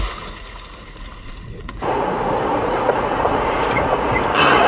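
The noise of a car collision dies away at the start. Then comes steady driving noise from a dashcam inside a car, with one sharp knock near the end.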